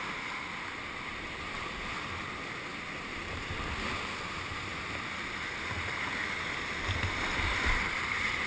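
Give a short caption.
Steady rush of moving river water, with a few brief, sharper splashes.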